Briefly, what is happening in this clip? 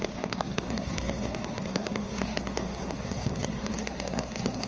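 Stick-welding arc crackling steadily as a 3/32-inch 7018 low-hydrogen rod burns in a cap pass at about 100 amps, over a steady engine hum.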